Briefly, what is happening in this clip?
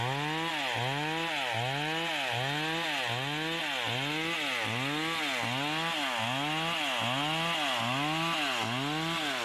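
Stihl chainsaw ripping lengthwise through a wooden plank.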